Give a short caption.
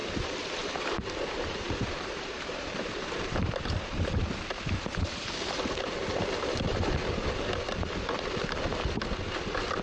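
Mountain bike riding down a rough forest trail in the rain: a steady hiss of rain and tyre noise, with frequent knocks and rattles as the bike goes over rocks and roots.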